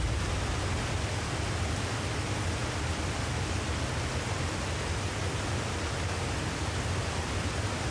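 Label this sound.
waterfall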